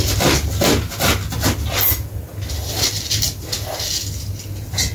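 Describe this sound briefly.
A knife cutting bunches of fresh greens by hand.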